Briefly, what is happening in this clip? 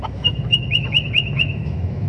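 Chickens clucking as they forage.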